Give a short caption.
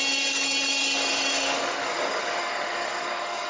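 Glass VSMF shredding machine running.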